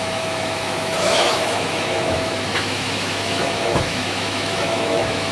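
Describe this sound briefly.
Vacuum cleaner running steadily on carpet: a constant rushing hiss under a steady motor whine.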